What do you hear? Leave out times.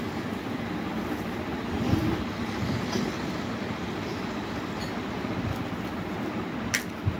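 A steady low rumble of background noise, with a few light knocks and taps from a toddler handling plastic toys.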